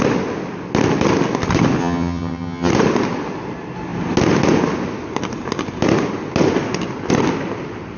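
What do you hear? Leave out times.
Fireworks display.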